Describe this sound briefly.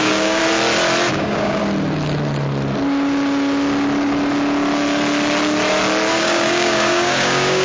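Shelby GT500's supercharged V8, fitted with a smaller 2.6-inch supercharger pulley and long-tube headers, at full throttle on track: the engine note climbs steadily in pitch through each gear and drops back at every shift or lift for a corner, over and over.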